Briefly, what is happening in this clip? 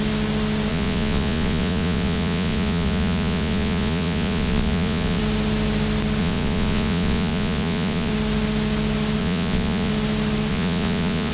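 Steady electrical mains hum, several unchanging tones over a faint even hiss, with no other sound standing out.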